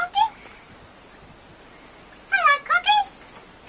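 A caged cockatoo giving short, high-pitched calls that rise and fall, in two brief bursts: one at the start and one about two and a half seconds in.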